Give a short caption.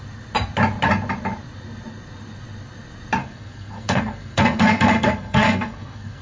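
A metal spoon clinks and scrapes against a non-stick kadai in two runs of quick ringing taps.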